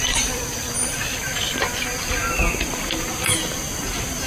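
Insects chirring steadily at a high, even pitch, with a few faint clicks.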